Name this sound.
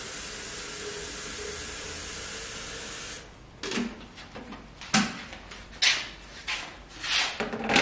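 water tap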